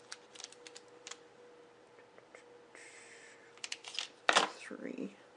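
Small clicks and taps of art pens and a marker being handled on a desk. There is a brief rustle about two and a half seconds in and a louder scrape about four seconds in, over a faint steady hum.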